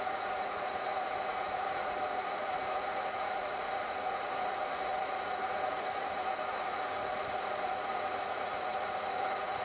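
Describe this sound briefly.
Vertical milling machine running with a homemade fly cutter taking a facing cut across a metal plate: a steady machine whir with a constant whine through it.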